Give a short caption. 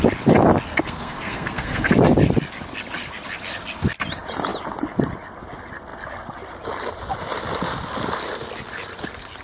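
Ducks quacking and calling on a pond.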